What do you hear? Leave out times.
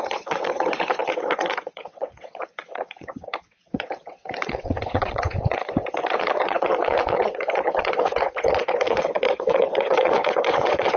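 Plastic toy wagon rattling as it is pulled over a lawn. The rattle comes in two long stretches with a short pause between them.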